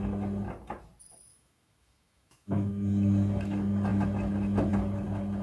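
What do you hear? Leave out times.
Midea front-loading washing machine tumbling a wet wash load: a steady motor hum with the clothes churning in the drum.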